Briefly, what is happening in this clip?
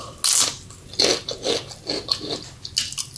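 A person biting and chewing loaded tortilla-chip nachos (On the Border Cantina-style chips topped with ground beef, cheese, salsa and guacamole): a string of sharp, irregular crunches.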